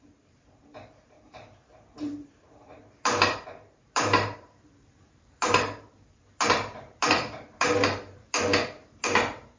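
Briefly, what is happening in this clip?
Limit-switch adjusting screw on a GDO Roll 55 roller door motor being turned with a screwdriver, clicking with each step of the turn.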